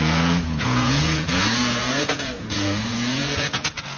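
Off-road truck engine revving up and down about four times as it drives through mud, over a rushing hiss of spinning tyres and spray.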